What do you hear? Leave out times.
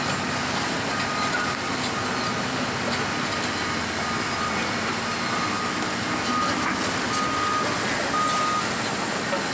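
Diesel wheel loaders and trucks working in a coal pit, a steady heavy-equipment engine drone.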